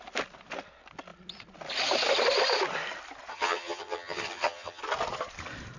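Ice auger on a cordless drill boring through lake ice: crunching and crackling of ice chips as it cuts, with a louder rushing, scraping stretch about one and a half seconds in that lasts about a second.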